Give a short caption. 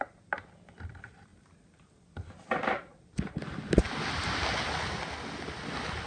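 Small plastic toy figures and toy furniture being handled and set down on a wooden tabletop: scattered clicks, taps and knocks.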